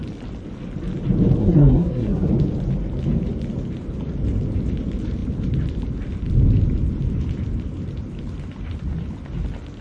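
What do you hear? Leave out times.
Heavy rain falling steadily, with a long rolling rumble of thunder.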